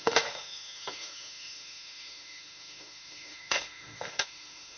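A utensil clicking and knocking against a plate about four times while fried potato slices are served onto it, over a steady high hiss.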